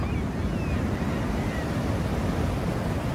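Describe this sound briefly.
Sea surf washing in continuously, swelling and easing.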